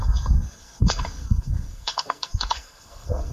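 Typing on a computer keyboard: irregular keystroke clicks in small clusters, with a short pause about two and a half seconds in.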